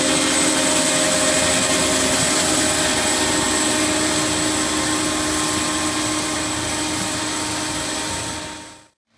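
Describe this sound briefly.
A ROPA self-propelled sugar beet harvester running close by.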